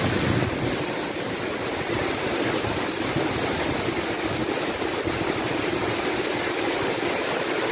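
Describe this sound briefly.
Kunhar River's whitewater rapids rushing over rocks, a loud steady rush of a mountain river in high flow.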